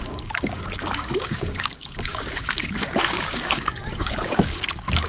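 Water splashing and trickling around a kayak as it is launched and moved off, with many small knocks and splashes against the hull.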